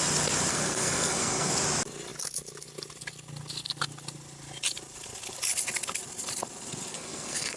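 A steady hum that cuts off abruptly about one and a half seconds in, then scattered light crackles and clicks of dry leaves as a long-tailed macaque moves about on the leaf litter.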